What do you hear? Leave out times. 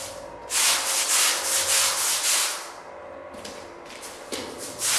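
A rug being scrubbed: rough rubbing strokes across its pile come in four runs of several strokes each, with short pauses between.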